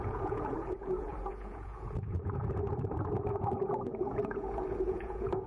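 Muffled underwater rumble and gurgling picked up by a submerged camera in its housing, with a steady hum running under it and scattered small clicks and ticks.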